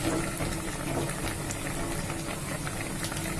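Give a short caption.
Batter-coated stuffed bread pakoras deep-frying in hot oil in a kadhai, a steady sizzle and bubbling while they cook toward golden brown. A metal slotted spoon gives occasional light clicks and scrapes against the pan as the pieces are turned.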